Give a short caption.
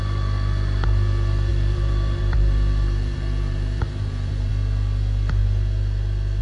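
Ambient drone from guitar effects pedals.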